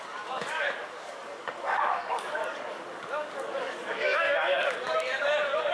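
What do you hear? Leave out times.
Shouts and calls from football players and onlookers across an open pitch, unclear as words.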